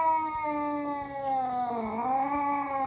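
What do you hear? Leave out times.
A cat yowling a drawn-out warning.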